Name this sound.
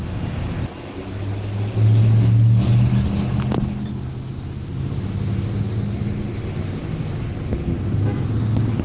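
car engine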